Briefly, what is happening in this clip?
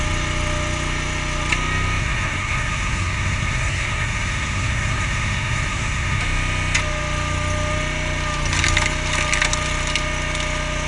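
Honda GX690 V-twin engine running steadily on a homemade log splitter, with a whine that comes and goes. Firewood is being split.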